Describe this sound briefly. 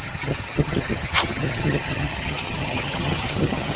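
Wind buffeting a phone's microphone outdoors, an uneven low rumble that rises and falls in gusts, with a couple of faint clicks early on.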